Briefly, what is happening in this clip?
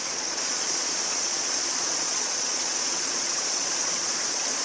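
Steady rush of a shallow river flowing over stones.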